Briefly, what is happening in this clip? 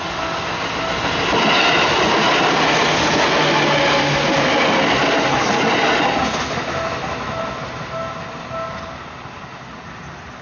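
Japanese level-crossing alarm bell ringing while a Seibu 101-series electric train passes with wheels clattering over the rails.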